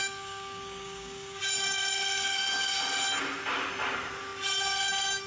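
CNC router spindle spinning with a steady whine. Several times it turns louder and buzzier, with a rasping cutting noise, as the bit engraves letters into a wooden board, then drops back to the plain whine.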